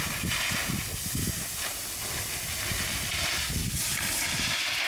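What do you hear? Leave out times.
Skis sliding and scraping across steep snow in turns.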